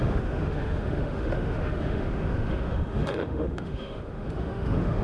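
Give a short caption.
Steady rush of wind over the camera microphone as the hang glider flies, with two brief dips.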